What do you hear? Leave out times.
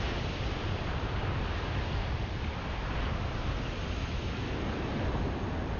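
Ocean surf breaking and washing up the beach: a steady rushing hiss that swells louder several times as waves wash in, with wind buffeting the microphone as a low rumble.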